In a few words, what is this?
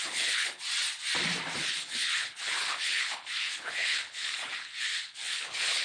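broom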